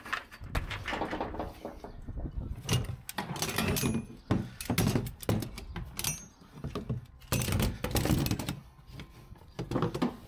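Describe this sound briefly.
Ratchet straps being released from a curtainsider trailer's side rail: steel strap hooks knocking and clinking against the rail, and strap webbing rubbing as it is pulled free.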